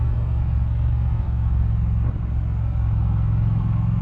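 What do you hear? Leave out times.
Triumph motorcycle engine running at a steady cruise, with wind noise buffeting a chest-mounted camera's microphone.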